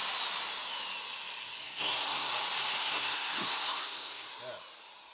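Hand-held electric drill boring a small hole through a plastic five-gallon bucket lid, in two runs. The first is already going and fades out, then a second burst starts about two seconds in, with the motor's whine falling away after each run.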